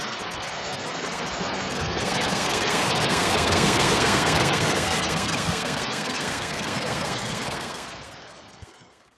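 Small sea waves breaking and washing up a sandy shore: a steady rush of surf that swells about halfway through, then fades away near the end.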